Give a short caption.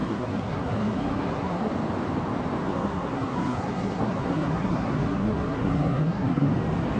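Keikyu electric train running across a concrete viaduct.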